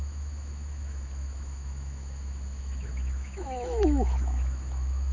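Steady high buzzing of crickets and other insects. About four seconds in, a short wavering cry falls in pitch, with a sharp click in the middle of it.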